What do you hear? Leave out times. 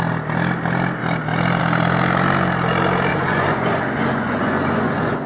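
Swaraj 744 XT tractor's three-cylinder diesel engine running as it pulls a trolley heaped with soil.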